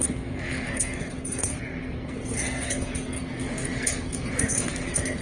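A small dog tussling with a plush slipper on carpet: scattered scuffles and ticks, light jingling, and repeated short soft puffs of breath.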